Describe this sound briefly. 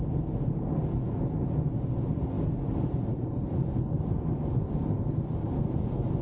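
Car driving on a highway: a steady low rumble of road and engine noise that keeps on without a break.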